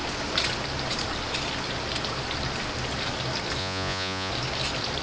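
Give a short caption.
Starch-coated liver pieces deep-frying in hot oil in a wok: a steady crackling sizzle, with a low steady hum beneath.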